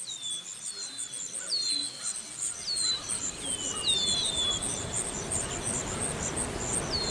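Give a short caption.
Outdoor nature ambience: insects trill steadily in a high, pulsing buzz while birds give many short, downward-sliding chirps.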